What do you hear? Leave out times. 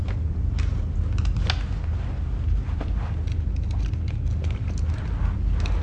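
Steady low rumble of a quiet room.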